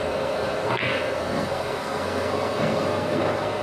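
Pool cue striking the cue ball on a bar pool table: one sharp click about a second in, with a steady hum underneath.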